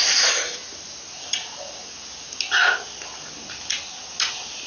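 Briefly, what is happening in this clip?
Close-up mouth sounds of a person eating rice and curry by hand.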